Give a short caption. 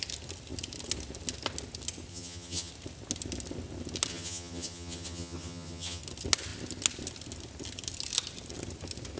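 Wood fire crackling.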